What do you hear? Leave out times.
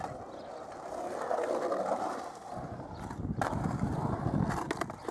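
Skateboard wheels rolling over a concrete bowl, the rumble swelling and fading as the rider carves up and down the walls, with several sharp clacks of the board and trucks striking the concrete.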